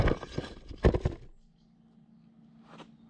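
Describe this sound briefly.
Small robot rover tumbling down a steep dirt slope: a dense run of knocks and clattering as its plastic box body hits earth, sticks and stones.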